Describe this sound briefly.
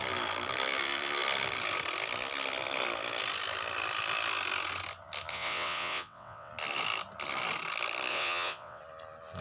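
Homemade engraving drill, a small electric motor from a hair clipper spinning a burr bit, grinding into a wooden board.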